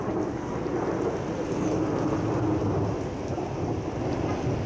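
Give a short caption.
Rain falling on a wet asphalt street.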